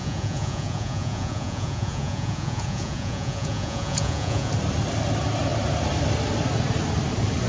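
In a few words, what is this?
background rumble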